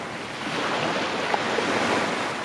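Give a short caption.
Small waves breaking and washing up a sandy beach.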